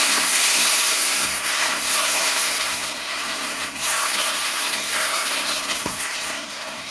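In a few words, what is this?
sizzling food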